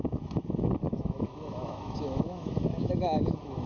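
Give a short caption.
A motor two-wheeler riding over a rough, puddled dirt track: a loud, uneven rumble of wind on the microphone and jolts from the bumpy surface, mixed with the small engine running.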